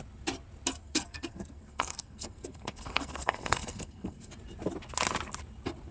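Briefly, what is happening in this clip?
Irregular clicks and clatter of handling at the open air fryer basket.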